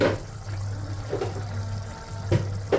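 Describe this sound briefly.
Pots simmering and bubbling on a stovetop over a steady low hum, with a few sharp clicks and clatters of kitchen utensils and spice containers being handled.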